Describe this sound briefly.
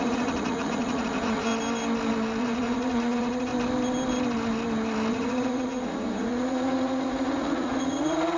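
Racing quadcopter's four DYS 1806 brushless motors spinning 6x4.5 Gemfan propellers, a steady whine heard from the camera on board.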